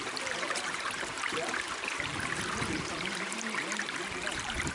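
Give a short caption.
Mountain stream water trickling and running over granite rock, a steady rushing wash, with people's voices faint in the background now and then.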